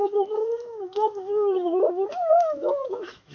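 A long, wavering voice-like call, its pitch bending up and down, held for about three seconds before stopping shortly before the end.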